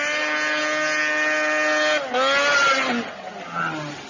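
Small vehicle engine held at high revs as the machine skims across a lake. It breaks briefly about two seconds in, rises again, then drops in pitch and dies away about three seconds in, leaving wind and water noise.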